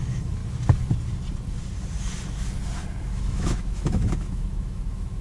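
Steady low hum inside a car cabin, with soft rustles and a few knocks as a small child pulls on her boots, the sharpest knock about a second in.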